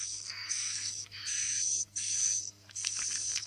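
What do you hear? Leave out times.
Swiftlet roosting-lure call ('suara inap').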